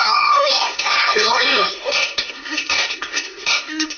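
A child's high-pitched wordless voice for about two seconds, then a few sharp clinks and knocks.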